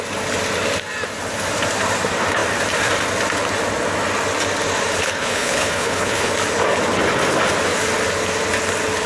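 Bulldozer diesel engine running steadily in the background with a low, even hum, with a few short knocks about six and a half seconds in.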